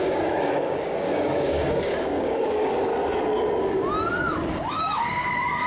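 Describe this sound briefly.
Roller coaster train rumbling loudly along its track in a dark tunnel.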